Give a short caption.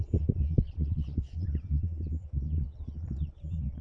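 Assorted birds chirping and calling in short, gliding notes, over an uneven low rumble of wind on the microphone.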